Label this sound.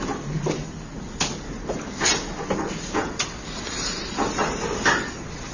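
knocks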